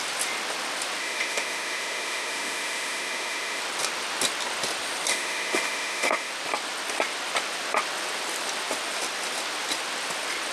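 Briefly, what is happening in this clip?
Steel spade blade striking and scraping dry grass stalks and hard ground: scattered sharp clicks and knocks.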